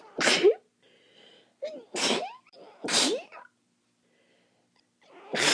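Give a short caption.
A person having an allergic sneezing fit: five wet sneezes.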